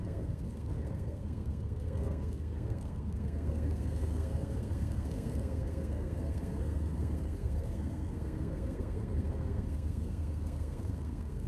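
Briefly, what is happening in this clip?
Road noise heard inside a car driving on a wet highway: a steady low rumble of tyres and engine at cruising speed.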